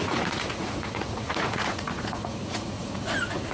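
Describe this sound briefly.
Maltese puppies scrambling about in a cardboard box lined with paper and cloth: claws scratching on the cardboard and paper crinkling and rustling in scattered, irregular scrapes.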